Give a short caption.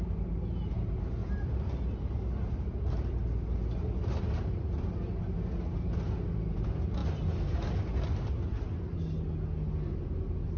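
Cabin noise inside an Orion hybrid-electric city bus underway.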